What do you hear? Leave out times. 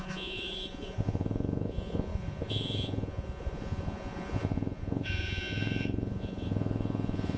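Hero Xpulse 200 motorcycle running steadily at road speed, with engine and road noise throughout. Other vehicles' horns honk over it.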